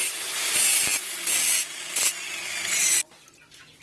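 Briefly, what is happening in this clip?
Electric angle grinder with a sanding disc grinding a wooden knife handle, its motor pitch dipping and rising under changing pressure.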